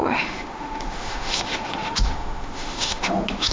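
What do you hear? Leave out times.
Paper trading cards being slid off a stack and flipped through by hand: a run of irregular brisk swishes and light card snaps, with a few louder rustles.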